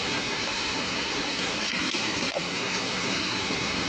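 A few small clicks from a Cadillac Northstar V8's fuel rail being worked loose by hand as its injectors slip out of their O-ring seals, about two seconds in, over a steady background hum.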